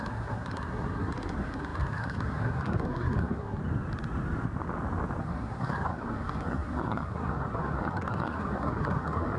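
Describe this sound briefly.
A vehicle driving on a dirt road.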